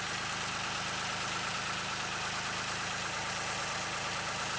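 A Ford New Holland 3930 tractor's three-cylinder diesel engine idling steadily, shortly after a cold start in below-freezing weather.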